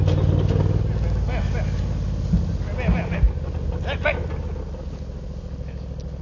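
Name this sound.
engine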